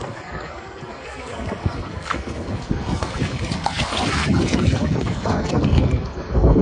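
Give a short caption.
Wind buffeting the microphone over water moving and splashing at the surface.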